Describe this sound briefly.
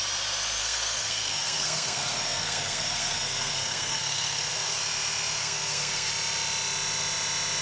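A few light knocks.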